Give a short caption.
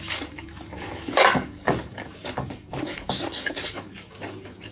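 Close chewing and lip-smacking of people eating mutton curry and rice by hand, with many short wet clicks and crunches.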